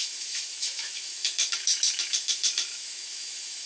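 Quick disconnect on a beer line being worked onto a soda keg's post. A fast run of about a dozen small, sharp clicks over a second or so.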